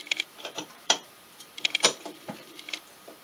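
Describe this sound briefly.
Metal engine parts clinking and tapping by hand: the cylinder of a two-stroke Polaris 400 engine being handled and lowered over the piston and crankcase studs.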